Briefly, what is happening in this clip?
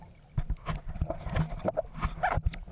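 Muffled water sloshing and gurgling around an underwater action camera as a swimmer moves.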